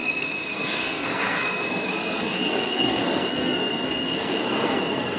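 New York City subway train running through the station, its wheels giving a steady high-pitched squeal on the rails over the rumble of running. The squeal steps up slightly in pitch partway through, and there are two sharp clacks about half a second in.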